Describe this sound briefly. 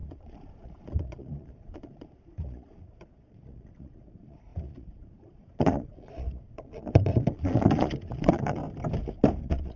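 Irregular knocks, thumps and rubbing of gear and the catch being handled on a small fishing boat, some right at the camera as a hand moves over it, over a low rumble of water and wind.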